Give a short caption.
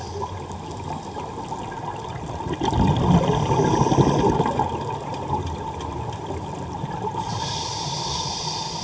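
Scuba diver breathing through a regulator underwater.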